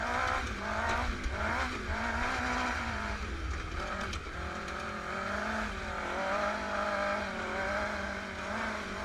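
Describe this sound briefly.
Dune buggy engine running while driving over rough ground, its revs wavering up and down, over a steady low rumble.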